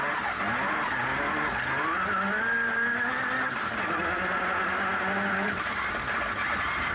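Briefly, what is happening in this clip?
Turbocharged engine of a Formula Xtreme off-road racing buggy, heard from the cockpit, revving hard up and down as the driver works the throttle through the gears.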